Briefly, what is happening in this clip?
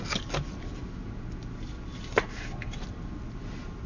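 Soft handling noises of a trading card and its clear plastic holder.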